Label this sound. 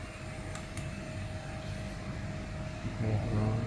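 tape pasting machine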